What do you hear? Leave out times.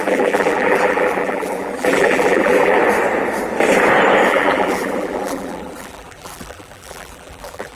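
Machine-gun fire in long, sustained bursts.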